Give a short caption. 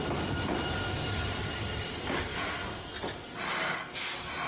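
A Hiroshima Electric Railway 3900-series tram with Toyo Denki hybrid-SiC VVVF equipment braking into a platform: a falling electric whine and running noise, with a few sharp clacks of wheels over rail joints.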